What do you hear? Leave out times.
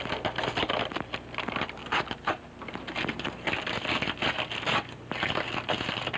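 Irregular rustling and crinkling with many small clicks, from hands handling something small, over a low steady hum.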